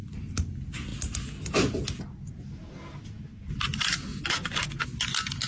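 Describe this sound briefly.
Close-up handling of packaging and products: cardboard boxes sliding open and flaps lifting, with many sharp clicks, taps and scrapes of plastic items being picked up and set down.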